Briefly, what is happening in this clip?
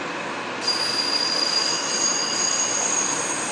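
New York City subway M train running with a steady rumble.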